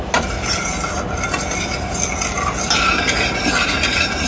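A spoon stirring a thick gelatin bait mixture in a stainless steel saucepan as it comes up to a boil, scraping around the pan. A sharp clink against the pan comes about a third of a second in and another near three seconds, with busier scraping after it.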